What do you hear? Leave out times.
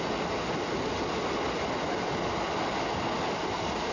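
Keikyu 1000 series express train running through the station without stopping, at reduced speed: a loud, steady rush of wheels and running gear on the rails.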